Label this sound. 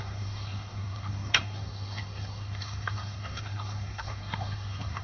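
dog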